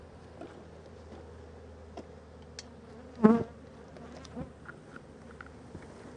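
A disturbed honeybee colony buzzing, with many bees flying around in a steady hum. One louder buzz comes about three seconds in, and there are a few light knocks.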